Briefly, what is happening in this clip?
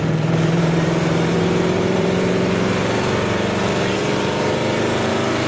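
A 1969 Dodge Coronet's engine is held at high, steady revs during a burnout, with the rear tyres spinning and smoking on wet tarmac.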